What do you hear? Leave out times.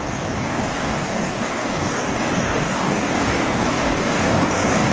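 Small stream in flood, swollen and brown, rushing over stones and rapids in a steady wash of water noise.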